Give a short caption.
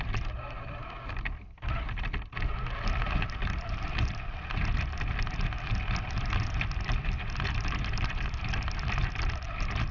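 Electric motor and gearbox of a large battery-powered RC 4x4 truck whining steadily as it drives through snow, heard close from a camera mounted on the truck, with a heavy low rumble from the ride.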